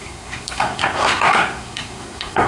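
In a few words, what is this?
oil pouring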